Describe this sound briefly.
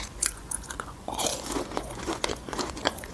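Close-miked chewing of a breaded KFC fried chicken strip: a run of crisp crunches and wet mouth sounds at an irregular rhythm.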